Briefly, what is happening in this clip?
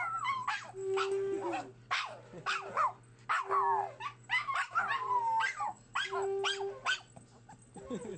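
Shofar sounding a series of steady blasts, some short and some held longer, while small dogs bark and howl along in answer to it.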